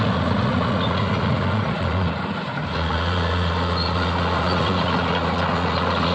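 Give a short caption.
Heavy diesel earthmoving machinery running.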